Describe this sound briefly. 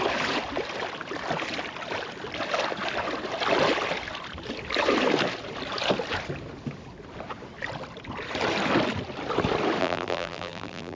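Water sloshing and splashing around a kayak on the move, in irregular swishes.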